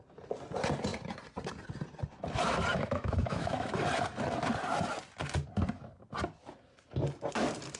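Cardboard Topps Chrome mega box being opened by hand and its foil card packs pulled out and set down: irregular rustling, crinkling and scraping, with a longer stretch of tearing and rustling in the middle.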